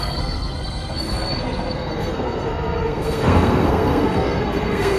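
New York City subway train running on the rails in an underground station. A steady low rumble, with a thin high wheel squeal that dies away about two seconds in; then a steady hum builds and the train gets louder about three and a half seconds in.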